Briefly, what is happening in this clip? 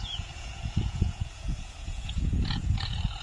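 Tractor engine running at a distance while working the field, drawing closer.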